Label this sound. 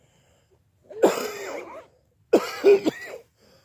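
cough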